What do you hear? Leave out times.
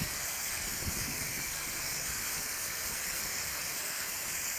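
Small waterfall on a mountain stream: a steady rushing hiss of falling and splashing water.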